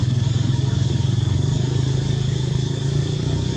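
An engine idling steadily: a low hum with a fast, even pulse, under a thin, steady high-pitched drone.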